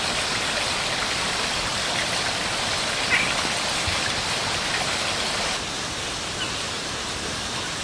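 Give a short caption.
Steady hiss of water outdoors, even and unbroken.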